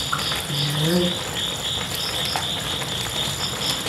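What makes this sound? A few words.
cricket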